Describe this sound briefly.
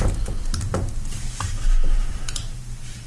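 Computer keyboard typing: scattered separate keystrokes and clicks while code is edited.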